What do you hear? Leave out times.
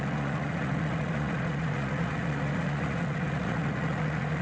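Miniature ride-on locomotive's engine running at a steady pitch while the train travels along the track, a constant hum with no change in speed.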